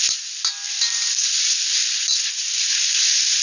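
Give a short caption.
Glass noodles sizzling and frying in a hot wok as they are stir-fried and tossed, a steady hiss.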